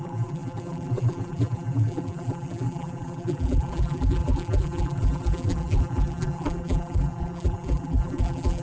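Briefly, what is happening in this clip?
Steady motor hum of shop machinery running.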